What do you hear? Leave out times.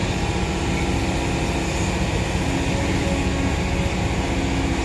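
Kobelco hydraulic excavator's diesel engine running steadily as the arm and bucket work in a trench.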